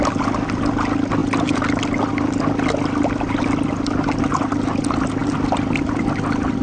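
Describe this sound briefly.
Water trickling and splashing along the hull of a moving inflatable kayak, over the steady low hum of a Rhino Cobold VX 24 outboard motor running at constant speed.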